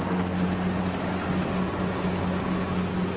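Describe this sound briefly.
Kubota DC70 combine harvester running under load while harvesting rice: a steady diesel engine drone mixed with the noise of the cutter and threshing machinery.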